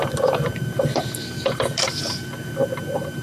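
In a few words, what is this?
Lego figure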